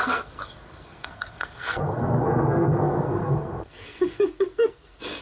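A roll of thunder from a nearby storm: a low rumble lasting about two seconds, starting a little over one and a half seconds in.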